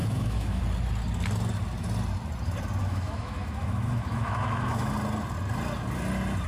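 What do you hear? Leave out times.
Russian Mechanics RM 800 ATV engine running as the quad drives off, a low engine rumble growing fainter as it pulls away.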